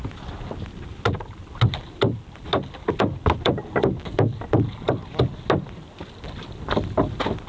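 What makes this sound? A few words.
fishing net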